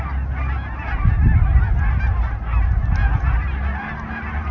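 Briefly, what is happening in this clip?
A large flock of geese calling without a break, a dense chatter of many overlapping honks, with a low rumble underneath.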